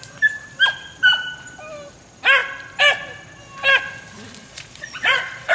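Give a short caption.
Young beagles giving voice on a rabbit chase: short, repeated barks from several dogs, in clusters that overlap.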